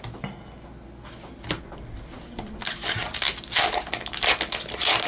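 Upper Deck hockey card pack being torn open by hand, its wrapper crinkling. After a quiet first half, the tearing and crinkling start about two and a half seconds in and are loudest near the end.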